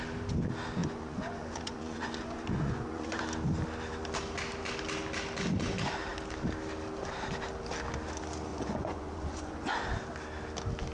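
Footsteps on grass and dirt, with gear knocking and rattling as a paintball player walks, over a steady low hum of several held tones. Sharp clicks come scattered through it, most of them in the middle.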